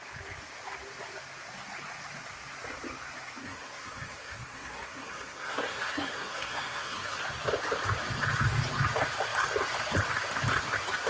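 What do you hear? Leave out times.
HO-scale model train coaches rolling along sectional track, their metal wheels making a steady, fine rattling clatter over the rail joints and points.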